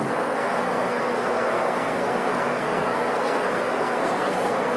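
Steady cabin noise of a small private jet in flight: an even hiss of airflow and engine sound through the fuselage, with a faint low hum underneath.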